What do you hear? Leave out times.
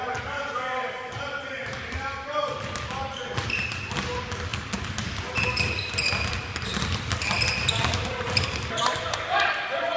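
Basketball practice in a gym: basketballs bouncing on the hardwood court, with short high squeaks of sneakers on the floor and players and coaches calling out indistinctly.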